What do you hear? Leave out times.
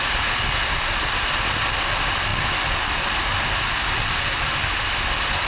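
Steady in-cabin driving noise of a VW 1303 Beetle at cruising speed: a low rumble from the rear air-cooled flat-four engine mixed with road and wind noise. No shifts or sudden events.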